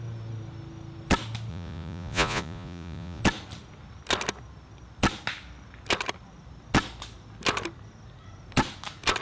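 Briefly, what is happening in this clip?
Pump-action paintball marker (Sanchez Machine SM1 with CCM internals) firing shot after shot at low regulated pressure.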